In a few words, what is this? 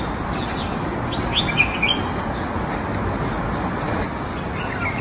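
bird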